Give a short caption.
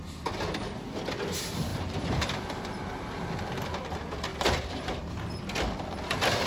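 Automated side-loader garbage truck at work: its engine runs steadily while the mechanical arm lifts and dumps curbside carts, with a dozen or so sharp clanks and bangs as carts and arm knock together.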